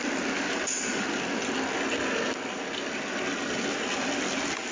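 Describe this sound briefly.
OO-gauge model diesel shunter and its freight wagons running along the layout's track: a steady rumbling whirr of motor and wheels on rail, with a few sharp clicks.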